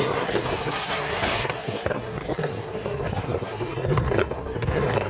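Jet noise from Red Arrows BAE Hawk T1 display jets flying past in formation: a loud, steady rushing that swells about three and a half seconds in. Wind buffets the microphone throughout.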